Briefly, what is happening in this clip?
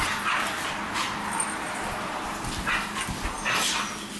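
A pit bull puppy and an adult pit bull play-fighting, with whimpers, yips and short barks over scuffling and clicking on the bed and tile.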